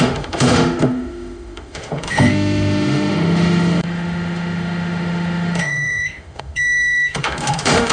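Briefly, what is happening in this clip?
Countertop microwave oven in use: a glass food container set on the turntable and the door shut with a few sharp clunks, a short beep as it starts.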